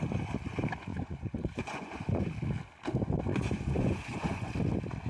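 Clods of cow manure splashing and thudding into pond water as they are pushed off a trailer load, with wind buffeting the microphone.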